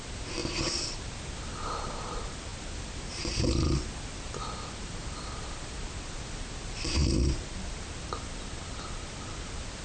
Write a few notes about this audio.
inside my grand mas sleeping room at her death bed, listening to the breathing in the night of her final farewell. soundmap nrw - social ambiences and topographic field recordings